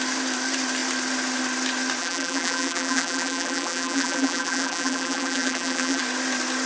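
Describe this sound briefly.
High-powered countertop blender running on high, blending a thick dressing of almond butter, dates and ginger until smooth.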